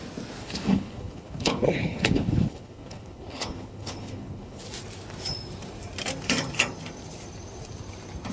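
Metal tool sounds from an adjustable wrench turning the square-headed bolt of a helical earth anchor to wind its steel strap tight: scattered clicks and knocks, with a longer scraping noise about one and a half to two and a half seconds in.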